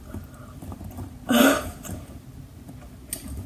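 Mostly faint room sound, broken once about a second in by a short, stifled throat noise from a boy straining over a mouthful of very sour Skittles.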